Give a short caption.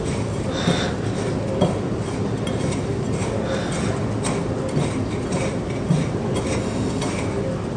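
Fingers working crayfish chunks through bowls of beaten egg and breadcrumbs: scattered light clicks and taps against the bowls, with brief soft rustling of crumbs, over a steady low room hum.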